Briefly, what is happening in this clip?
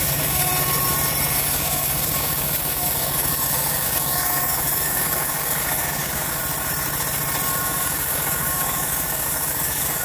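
Homemade engine-driven bandsaw mill running steadily, its band blade sawing lengthwise through a log: a steady engine hum under a cutting hiss.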